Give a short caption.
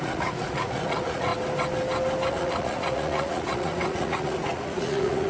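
Olde English Bulldog panting heavily and steadily in a fast, even rhythm, over the car's engine and road noise, which carries a few slow rising tones.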